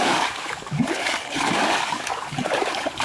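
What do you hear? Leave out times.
Water bailed out of a muddy ditch with a bucket.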